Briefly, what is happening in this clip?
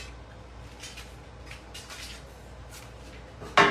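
Dishes and kitchen items being handled and set down during cleaning.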